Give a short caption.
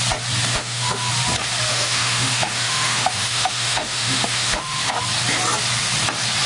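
Ground meat and diced vegetables sizzling as they stir-fry in a metal wok. A steel spatula stirs and scrapes through them, clinking against the pan over and over.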